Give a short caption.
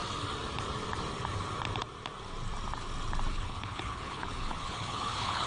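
Road traffic from passing motor vehicles, with wind rushing over a bicycle-mounted microphone and many short clicks and knocks from the ride.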